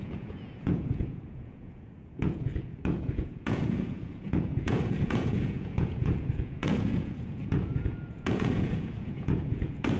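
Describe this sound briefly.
Aerial fireworks shells bursting overhead.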